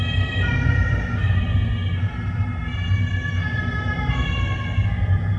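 Two-tone emergency-vehicle siren passing outside, stepping back and forth between a higher and a lower pitch, over a low rumble.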